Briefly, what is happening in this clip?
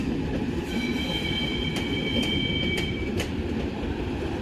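Passing railway coaches, their wheels clicking over rail joints and points over a continuous rolling rumble.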